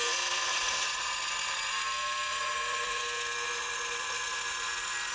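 Bosch GWX 18V-15 SC cordless mini angle grinder with a multimaterial disc cutting through a white-body ceramic tile: a steady high whine.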